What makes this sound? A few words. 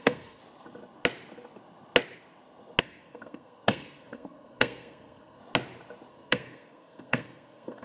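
hammer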